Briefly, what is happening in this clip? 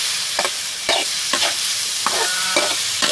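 Chicken gizzards sizzling in oil in a hot wok while being stir-fried.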